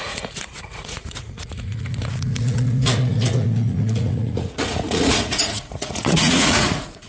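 Bobcat growling low and steadily inside a wire cage trap, with clicks and metal rattles from the trap's wire mesh and door. About six and a half seconds in comes a loud, harsh rattling rush, the loudest part, as the door opens and the bobcat bolts out of the trap.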